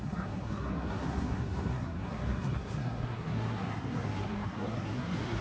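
Steady rushing noise of road traffic going past, with a low engine hum underneath.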